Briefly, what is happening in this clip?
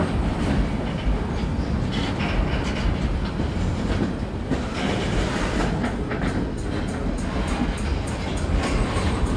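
Freight cars rolling past in a steady rumble of wheels and rails.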